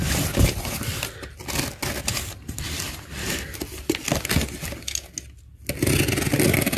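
A small cardboard box being torn open and handled: tape and cardboard ripping and scraping, with rustling of the packaging inside. There is a brief pause about five and a half seconds in.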